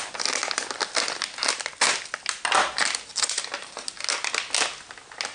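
Plastic-foil ration snack pouch crinkling as it is handled and pulled at by the fingers to tear it open. Irregular sharp crackles, the loudest about two seconds in and again just under a second later.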